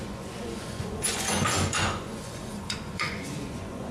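Metal door lever-handle parts being handled and adjusted: a click, a scraping rattle a little over a second in, then two sharp clicks near the end.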